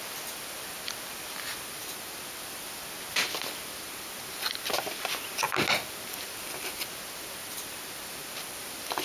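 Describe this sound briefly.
Irregular clicks, knocks and gnawing of a ragdoll cat biting and chewing a pruned kiwi branch and knocking it about on a wooden floor.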